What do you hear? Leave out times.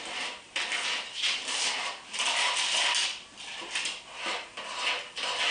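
A round metal cake tin being handled and worked by hand on a counter: irregular scraping, rubbing and light metal clatter with small knocks.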